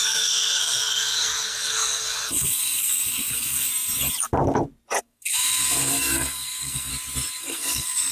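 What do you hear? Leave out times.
Handheld power drill spinning a wire wheel to clean rust off brake caliper hardware. It whines steadily.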